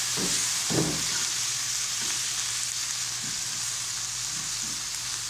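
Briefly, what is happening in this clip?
Pickled mustard greens sizzling in hot oil in a wok as they are stir-fried: a steady frying hiss, with the spatula scraping the pan a few times.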